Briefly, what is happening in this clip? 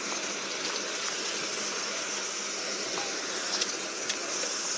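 Jet airliner engines running.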